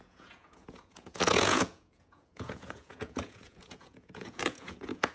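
A cardboard shipping box is torn open along its perforated tear strip: one loud rip lasting about half a second, about one and a half seconds in. From about two and a half seconds in, scraping and knocking of cardboard follow as the lid and flaps are worked open.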